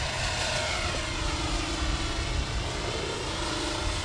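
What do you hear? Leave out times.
Four micro electric motors and propellers of a model Northrop XB-35 flying wing whining in flight.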